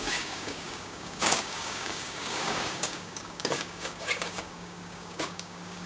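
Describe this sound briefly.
A few footsteps.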